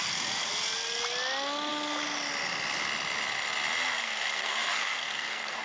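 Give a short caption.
Electric radio-controlled model plane's brushless motor and propeller whining steadily as it flies overhead.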